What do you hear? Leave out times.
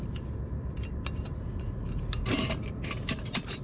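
Camp-stove gear being handled: sharp metal clicks and scrapes as a small stove is fitted to a Coleman gas canister and a metal kettle is set on it, over a steady low rumble.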